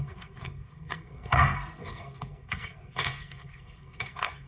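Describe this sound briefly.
Cards being handled and laid on the table: a string of light taps and clicks.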